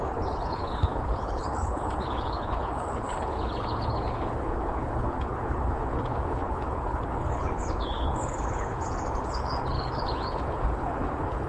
Daisy Dip, Swaythling, Southampton, UK - 002 Birdsong, child, mum playing football
In Daisy Dip, with a Tascam DR-40
2 January 2017